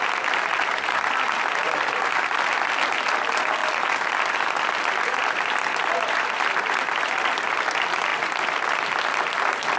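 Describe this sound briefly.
Large crowd applauding steadily, a dense patter of many hands clapping, with a few scattered voices calling out.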